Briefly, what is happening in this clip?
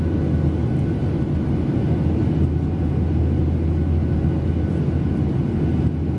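Steady cabin noise inside a jet airliner in flight, heard from a window seat over the wing: the engines and the airflow past the fuselage make a constant low rumble with a few faint steady tones above it.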